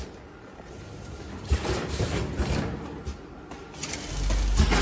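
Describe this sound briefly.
Vertical form-fill-seal packing machine with auger filler running through its bagging cycles.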